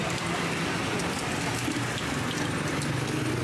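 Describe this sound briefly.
Electric sugarcane juice press running, its rollers crushing sugarcane stalks fed in by hand: a steady low hum that swells and eases, under an even crackling, hissing noise.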